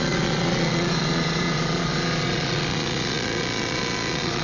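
Fortress 27-gallon, 200 PSI air compressor running steadily, an even mechanical hum as it pumps up the tank.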